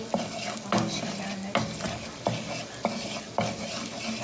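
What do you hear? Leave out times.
An egg frying in melted butter, sizzling steadily.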